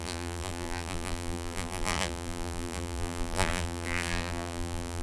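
Pages of a paperback book being leafed through by hand: faint, scattered paper flicks and rustles.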